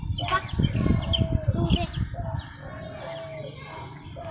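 Caged birds calling: a repeated mid-pitched call about once a second, with short high chirps between. A low rumbling noise runs under the calls during the first two seconds.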